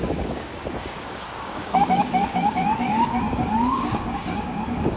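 Emergency vehicle siren in yelp mode: a fast run of short rising whoops, about five a second, starting about one and a half seconds in and ending in one longer rise, over city traffic noise.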